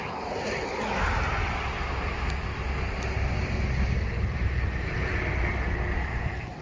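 Thunderstorm noise: a deep rumble with a hiss above it builds about a second in, holds for several seconds and drops off near the end.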